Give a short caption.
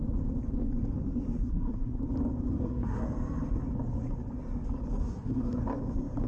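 Cyclocross bike riding over a bumpy grass course, heard from an action camera on the move: a steady low rumble of tyres, rattle and wind on the microphone.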